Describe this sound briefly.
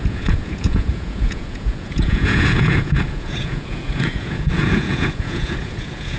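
Dirt bike engine running at low, steady revs on a muddy trail, with knocks and thumps of the bike jolting over rough ground in the first part.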